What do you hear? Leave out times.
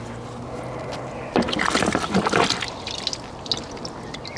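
A paintbrush scrubbing rusty steam engine parts in a plastic tub of petrol thinned with diesel: brushing and liquid splashing in short bouts.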